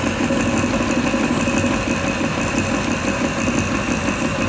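Prusa i3 3D printer laying down infill: its stepper motors buzz in a quick, regular pulse as the print head zigzags back and forth across the bed.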